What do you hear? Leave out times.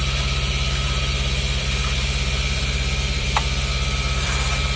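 An engine idling steadily, a low constant drone that does not change, with a few faint knocks over it.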